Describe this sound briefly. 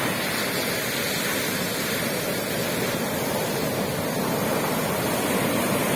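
Sea waves breaking and washing up a beach.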